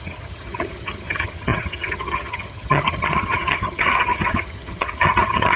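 Scissors cutting open a plastic mailer bag: faint crinkly rustling of the plastic with a few sharp snips.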